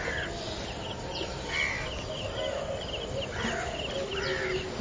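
Outdoor animal sounds: a bird giving short rising-and-falling calls every second or so, over a steady high insect drone and a rapid chirping pulse.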